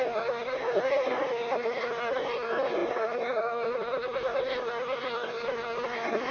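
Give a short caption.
O-gauge MTH RailKing model trains rolling on three-rail track: a steady rumble from the wheels and motors, with faint ticking, as a train passes close by.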